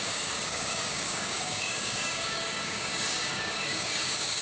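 Steady engine rumble and hiss of passing traffic, growing louder near the end.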